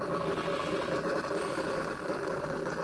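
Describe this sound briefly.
Liliput H0-scale BR 45 model steam locomotive running on track.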